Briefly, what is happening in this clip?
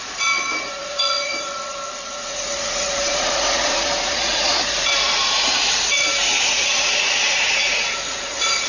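Reading & Northern 425, a 1928 Baldwin steam locomotive, moving slowly with steam hissing from around its cylinders.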